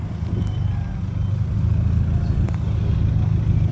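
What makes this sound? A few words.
voices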